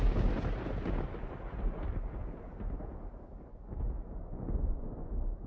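A sudden loud crash that rolls into a deep, long rumble, like thunder. The upper hiss dies away over several seconds while the low rumble keeps swelling and ebbing.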